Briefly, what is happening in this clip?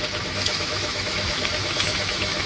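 Unniyappam batter balls deep-frying in hot oil over a medium flame: a low, steady sizzle with small scattered crackles.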